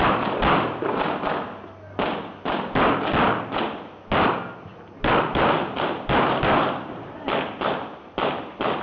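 Semi-automatic pistol fired in a practical shooting stage: a long series of loud gunshots, mostly in quick pairs, with a rapid run of shots near the end.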